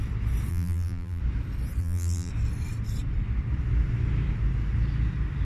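Scratchy metal-on-metal rubbing, twice, as the knife sharpener's stone-holder rod slides through its pivot guide while being moved by hand, over a steady low rumble.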